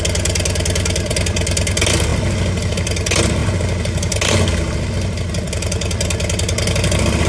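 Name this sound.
motorcycle engine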